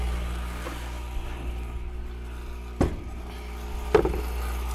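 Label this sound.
radial arm saw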